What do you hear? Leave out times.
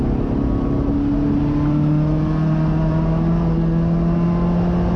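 Race car engine heard from inside the cockpit, pulling under load with its note climbing slowly.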